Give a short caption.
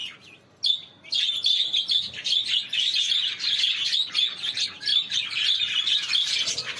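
A flock of budgerigars chattering, a dense, continuous high twittering and chirping.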